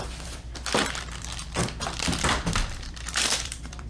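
Black foil trading-card pack wrapper crinkling and crackling in short, irregular bursts as it is opened by hand and the card is worked out.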